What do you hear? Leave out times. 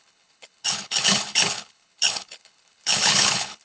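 Black sewing machine stitching in short stop-start spurts.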